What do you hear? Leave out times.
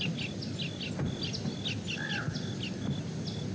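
Outdoor nature ambience: many short bird chirps over a steady, evenly pulsing high insect trill like crickets, with a few faint knocks.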